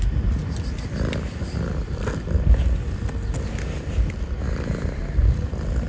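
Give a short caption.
A cat purring right up against the microphone, a low, uneven throb.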